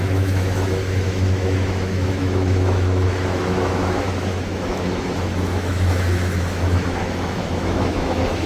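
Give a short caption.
Small waves lapping and washing over a shallow reef shelf, with wind buffeting the microphone. Under it runs a steady low engine drone.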